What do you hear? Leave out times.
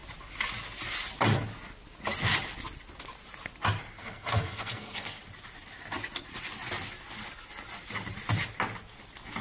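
Paper gift box being unwrapped and opened by hand: ribbon and cardboard rustling, with short handling knocks and scrapes.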